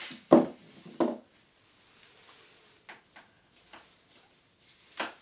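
Hard pieces of a polystone display base handled on a tabletop: a short rustle, two loud knocks about a second in, a few light clicks, then another knock near the end.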